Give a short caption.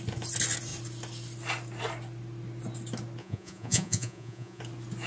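Light clicks, taps and scrapes of a soldering iron and hands working on an open stereo amplifier's metal chassis and circuit boards, over a steady low electrical hum.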